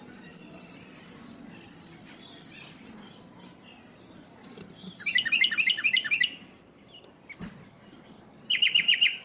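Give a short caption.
Sooty-headed bulbul (kutilang) singing.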